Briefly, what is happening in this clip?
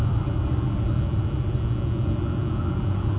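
Steady, loud low rumble.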